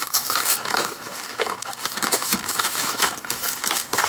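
Clear plastic packaging crinkling and crackling as hands pull and work it off a cardboard box, in irregular sharp crackles.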